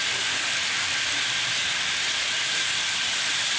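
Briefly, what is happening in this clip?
Märklin H0 model freight trains running on metal track: a steady hiss of wheels rolling on the rails.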